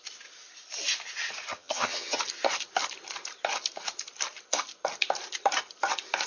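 Pestle pounding and grinding tomato, garlic and chilies in a mortar: many irregular knocks. A brief voice near the end.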